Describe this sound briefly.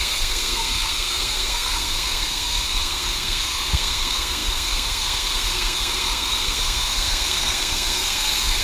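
Steady outdoor background noise: a constant hiss with a low rumble underneath and a few faint clicks.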